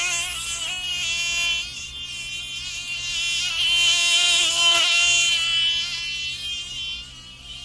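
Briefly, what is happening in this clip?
A flying insect buzzing with a thin, wavering drone.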